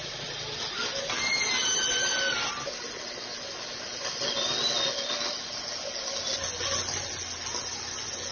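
Steady high hiss from a CNC cutting machine at work, with a few faint squealing tones that slide in pitch.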